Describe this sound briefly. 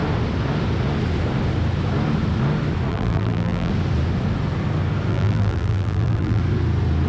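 Stand-up jet ski's engine running at speed, with water rushing and spraying off the hull and wind on the microphone.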